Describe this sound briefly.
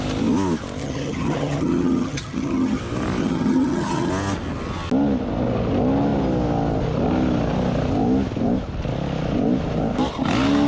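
Dirt bike engine revving up and down repeatedly.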